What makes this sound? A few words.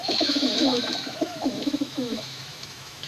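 pigeon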